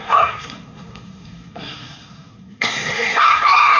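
A dog barking: a couple of short barks at the start, then a louder, drawn-out high cry near the end.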